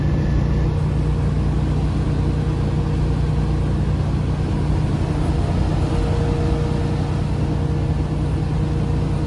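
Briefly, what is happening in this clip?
Steady low drone of a semi truck driving on the road.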